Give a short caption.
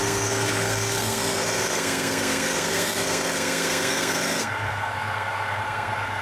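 Bench grinder running steadily with a felt buffing wheel charged with grey polishing paste.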